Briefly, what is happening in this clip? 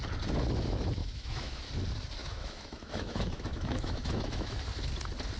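Rumble and rattle of a downhill mountain bike running fast over a rough dirt trail, with wind rushing over the GoPro's microphone and irregular knocks as the bike hits bumps.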